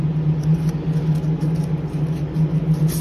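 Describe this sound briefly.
1993 Leaf baseball cards being handled and slid against one another in the hand, soft rustles and a few light clicks.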